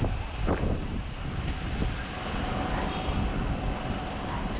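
Low, uneven rumble of wind on the microphone.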